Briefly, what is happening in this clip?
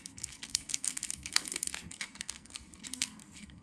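Plastic 3x3 Rubik's cube being turned by hand: a quick, irregular run of clicking and clacking layer turns.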